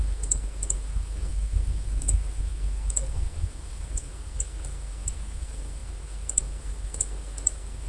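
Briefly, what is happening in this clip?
Computer mouse buttons clicking: faint, sharp single and double clicks at irregular intervals, over a low steady rumble.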